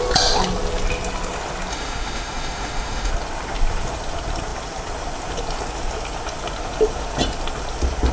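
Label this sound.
cooking pot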